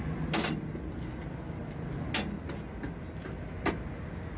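Steady low rumble of a running vehicle engine, with three sharp clicks about a second and a half apart.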